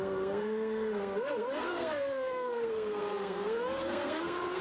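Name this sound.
race car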